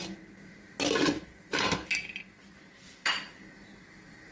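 A ladle and a glass lid clattering against a metal cooking pot: about five sharp clinks, the loudest between a half and two seconds in, as the lid is set on the simmering pot.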